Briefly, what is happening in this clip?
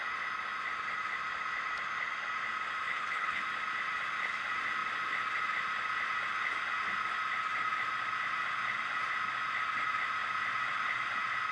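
LokSound v4 DCC sound decoder in an HO scale SD45T-2 model locomotive, playing through the model's small speaker.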